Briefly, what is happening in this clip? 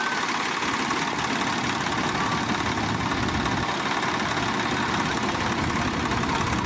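Swaraj 855 tractor's three-cylinder diesel engine running steadily at low speed.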